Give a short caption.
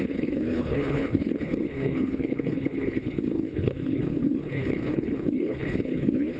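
Enduro dirt bike engine heard from on board, revving up and down continuously as the throttle is worked along a rough trail.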